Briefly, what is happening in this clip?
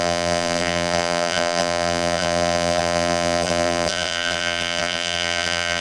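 Small electric vacuum pump running with a steady hum, drawing gas through the rig's lines.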